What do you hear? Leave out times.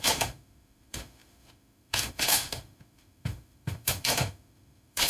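Sharp metallic clicks and clacks from the opened Alpine CD changer mechanism as its sheet-metal parts and levers are pushed and released by hand, in about seven irregular bursts with quiet gaps between.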